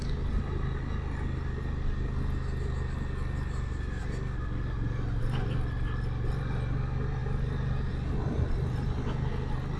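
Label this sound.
motorcycle engine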